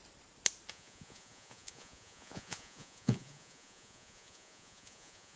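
Scattered light knocks and clicks of wood being handled at a log frame, with one heavier thud a little before three and a half seconds in.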